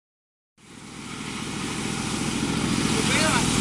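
A Caterpillar 307.E2 mini excavator's diesel engine running steadily. It fades in from silence about a second in, with faint voices toward the end.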